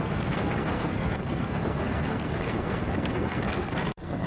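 Wind buffeting the microphone while travelling in a moving vehicle: a steady, loud rush of noise that cuts out for an instant about four seconds in.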